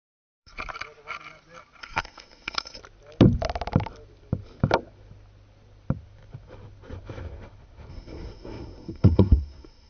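Knocks and clicks from a camera being handled and dipped into a plastic tub of water, with a quick rattle of clicks about three seconds in, over muffled water noise.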